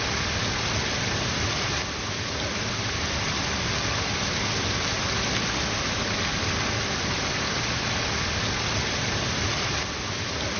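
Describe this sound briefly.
Steady hiss of falling water, even and unbroken.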